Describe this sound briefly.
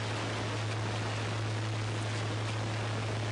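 Turntable noise performance: a steady, very loud wall of harsh noise over a heavy low drone.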